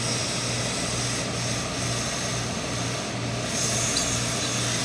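Steady low hum and hiss of a tailor's steam-pressing setup while a hose-fed industrial steam iron is worked over the trouser leg, with the hiss rising briefly about four seconds in.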